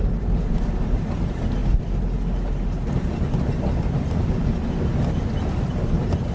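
Strong wind buffeting the microphone over the rush of water along a sailboat's hull as it sails through choppy seas, steady throughout, with a single knock about one and a half seconds in.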